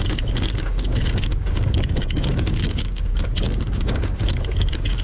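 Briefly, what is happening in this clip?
Wind noise on a bike-mounted GoPro microphone, with a constant patter of small clicks and rattles from the bicycle rolling over rough stone paving.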